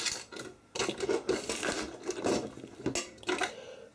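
Small diecast model parts being handled: irregular clicks, taps and light clattering of little metal and plastic pieces, with some rustling between them.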